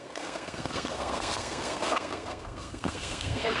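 Footsteps crunching in snow, with a few irregular knocks, and a voice beginning to speak at the very end.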